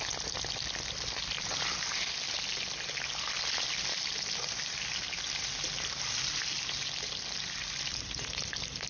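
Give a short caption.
Whole boiled potatoes sizzling as they fry in hot mustard oil in a kadhai, with a metal spatula scraping and clicking against the pan as they are turned.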